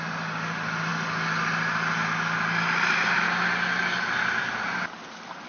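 A steady engine hum, like a motor vehicle running, swelling a little toward the middle and cutting off abruptly about four and a half seconds in.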